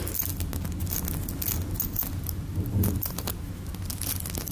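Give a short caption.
A small gold-coloured trinket handled right against the recorder's microphones: fingernails and fingertips tapping and scratching it in quick, irregular little clicks.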